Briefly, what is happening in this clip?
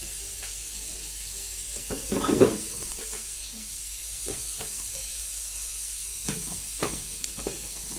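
Plastic storage jars being picked up, moved and set down on a kitchen shelf: scattered clicks and knocks at irregular intervals.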